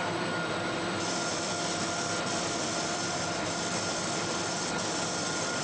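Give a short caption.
Facade paint-spraying equipment running steadily: a motor drone with a hiss.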